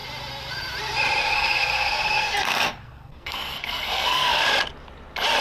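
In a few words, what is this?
cordless drill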